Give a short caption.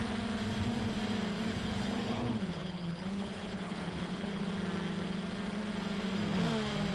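A small drone's electric motors and propellers whining in flight, their pitch wavering up and down as the throttle changes, over a hiss of rushing air.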